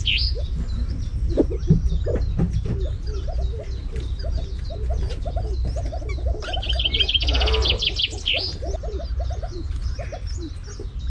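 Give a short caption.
Edwards's pheasants feeding with their chicks.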